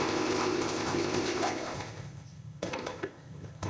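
Electric household sewing machine stitching through a stuffed fabric tail, running steadily and then stopping about two seconds in. A few light knocks follow as the piece is handled and pulled away from the machine.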